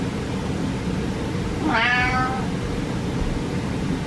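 A domestic cat gives one short meow about two seconds in, falling in pitch.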